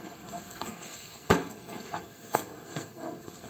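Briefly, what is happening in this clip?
Box being opened and unpacked by hand: scattered rubbing and rustling.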